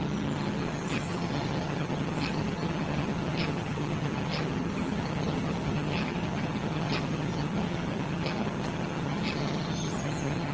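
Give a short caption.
Outdoor ambience of birds calling and chirping over a steady low rumble.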